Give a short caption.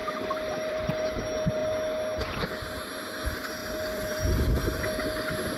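A bee vacuum's motor runs with a steady whine while it draws bees in through a hose at the wall cavity.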